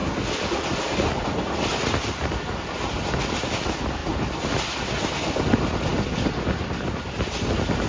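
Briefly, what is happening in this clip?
Passenger train running at speed: a steady rush of wheel-on-rail noise, without any distinct clatter.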